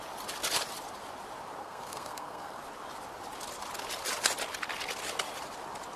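Footsteps and hands crunching and rustling in dry fallen leaves: a short crackle about half a second in, then a longer run of crackles between about three and a half and five seconds in.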